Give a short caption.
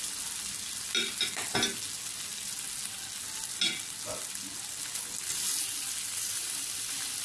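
Teriyaki-glazed pork ribs sizzling steadily on an electric grill plate. A handful of sharp clicks from metal tongs knocking against the plate as the ribs are moved come in small clusters several times.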